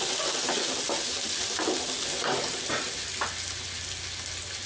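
Sliced onions, garlic and ginger sizzling in olive oil in a wok. A wooden spatula scrapes and knocks against the pan several times during the first three seconds or so. After that the stirring stops and the steady sizzle goes on.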